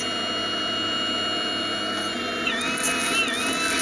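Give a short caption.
Radio-controlled model Hitachi 870 excavator working: a steady high motor whine that wavers and dips in pitch as the arm and bucket move.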